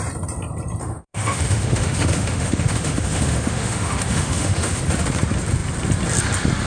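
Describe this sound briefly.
Steady engine and road rumble of a moving vehicle, heard from on board while it drives along.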